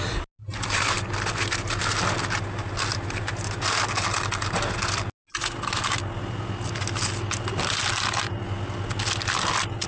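Plastic sheet crinkling and rustling as soft, freshly cut blocks of homemade soap are pulled apart and set down on it, over a steady low hum. The sound drops out to silence twice, briefly, about half a second in and about five seconds in.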